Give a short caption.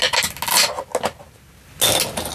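Plastic toy food and toy kitchen utensils handled by hand: many small clicks and clacks as pieces knock together and are set into a plastic basket, with stretches of scraping and rustling as a plastic toy knife is worked against the toy fruit on a wooden cutting board.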